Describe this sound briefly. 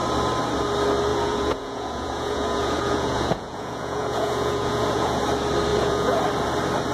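Wet/dry vacuums running steadily as they suck up floodwater through their hoses: a loud, even motor noise with a steady whine.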